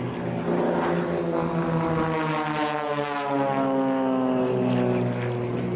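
Two XtremeAir XA41 aerobatic planes in flight, their propeller engines running together in a steady drone whose pitch slowly falls.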